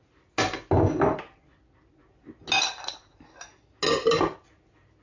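A spoon knocking and scraping against a bowl, with dishes clinking, in four short bursts of clatter: the bowl is being emptied of its sauce.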